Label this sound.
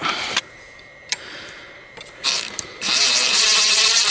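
cordless drill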